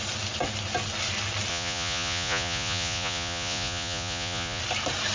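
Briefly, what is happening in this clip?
Cabbage, onion, carrot and sundae sizzling in a frying pan while being stirred with a wooden spoon, with scattered sharp clicks of the spoon against the pan.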